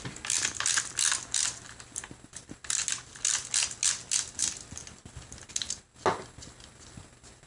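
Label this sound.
screwdriver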